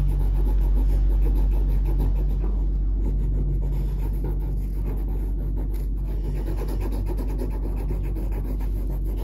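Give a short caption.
Felt-tip marker scratching and rubbing on paper in rapid back-and-forth strokes as an area is coloured in, over a steady low hum.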